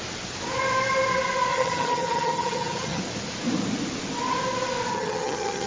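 A faint, high-pitched voice giving two long, drawn-out wails, each sagging slowly in pitch.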